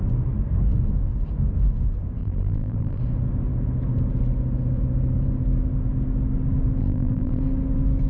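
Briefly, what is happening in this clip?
Ford Mustang GT's 5.0-litre V8 running steadily while cruising, heard from inside the cabin with road rumble. Faint squeaks and creaks come and go, from two packs of bottled mineral water left in the trunk.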